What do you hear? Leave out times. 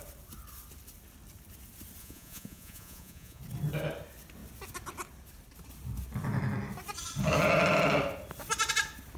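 Border Cheviot ewe and lambs bleating: about seven separate bleats, some low and some higher with a quaver.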